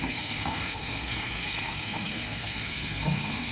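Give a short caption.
Tap water running into a bathroom sink, steady, its tone changing in stretches as the flow is broken up.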